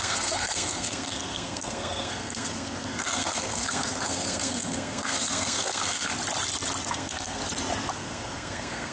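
Water splashing and sloshing in a plastic kiddie pool as a dog snaps and paws at a garden hose stream. The splashing comes in bursts near the start, around the middle and again a little later, over a steady trickle of running hose water.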